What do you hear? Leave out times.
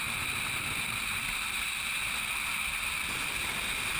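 Steady wind rush on the microphone of a camera riding on a motorcycle at highway speed, with engine and road noise underneath.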